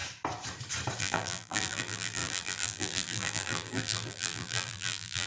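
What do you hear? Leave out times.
A hand mixing and kneading a wet mash of ripe plantain and ground spices in a pan: continuous rapid, irregular squishing and rubbing strokes.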